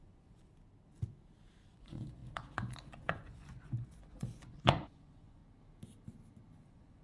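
Hands working a frozen pop out of an ice-pop mold: a run of irregular clicks, taps and rubbing from the mold, with a sharp knock about five seconds in.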